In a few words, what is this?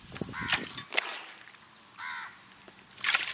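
splashing water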